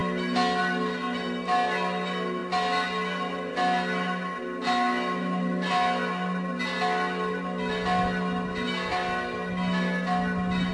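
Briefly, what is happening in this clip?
Full peal of St. Peter's church bells, all the bells swinging and striking together in an unbroken, overlapping clang, the hum of each strike ringing on into the next.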